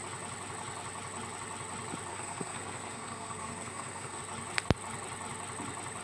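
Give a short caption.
Hitachi excavator's diesel engine running steadily.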